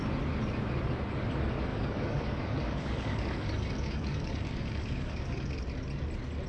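Steady rumble of road traffic, with no single vehicle standing out.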